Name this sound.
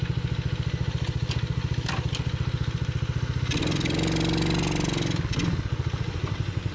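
ATV engine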